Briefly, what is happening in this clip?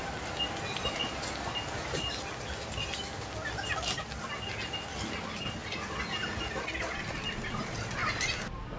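Supermarket ambience: a shopping trolley rolling and rattling along the aisle over a murmur of background voices.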